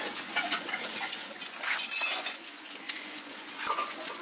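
Open wood fire crackling with scattered sharp clicks as a plucked whole chicken is singed in its flames. A brief, louder high-pitched sound comes about two seconds in.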